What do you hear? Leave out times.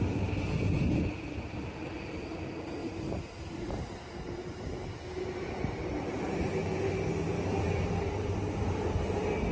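JR East E235-1000 series electric train pulling out of a station, its traction motors whining in several tones that climb slowly in pitch as it gathers speed. Under the whine runs the steady rumble of wheels on rail.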